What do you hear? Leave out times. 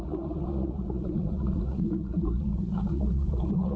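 Muffled underwater sound of a swimming pool, heard with the microphone submerged: a steady low rumble and hum with gurgling water movement.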